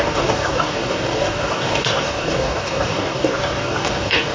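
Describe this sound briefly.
Tomato meat sauce bubbling steadily in a stainless-steel pot on the hob.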